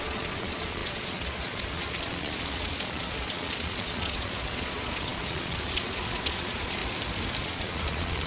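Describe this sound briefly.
Heavy rain falling steadily on the street, grass and parked cars, with sharp drop hits close by. Faint church bell chime notes sound at times beneath the rain.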